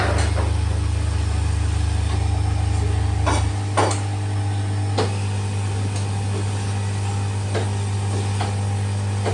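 Electric massage chair's motors humming steadily. The low drone shifts a few times as the massage mechanism changes its action, with a few light clicks.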